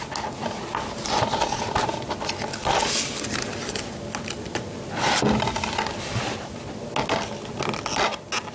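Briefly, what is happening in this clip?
Hands handling a plastic DVD case: a string of irregular clicks and taps of the plastic, with light rustling between them.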